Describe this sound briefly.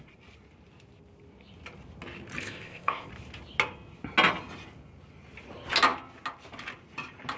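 Irregular clinks, taps and scraping as braided hose line and its metal fittings are handled and fed around an engine bay, knocking against the radiator support and engine parts.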